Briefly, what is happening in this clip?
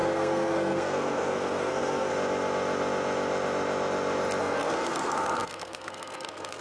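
Kyocera MSR heavy-milling face cutter with carbide inserts cutting metal on a CNC machining centre: a loud, steady whine with several held pitches. The pitch shifts abruptly a few times as the passes change cutting speed and feed.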